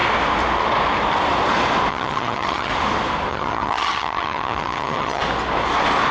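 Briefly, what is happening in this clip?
Ice hockey rink sound.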